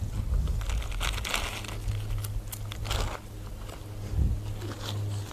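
Soft crinkling and rustling with scattered light clicks, loudest about a second in and again about two and a half seconds in, over a low steady hum.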